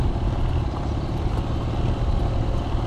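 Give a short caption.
Kawasaki KLR250 dual-sport motorcycle's single-cylinder four-stroke engine running under way on a dirt trail.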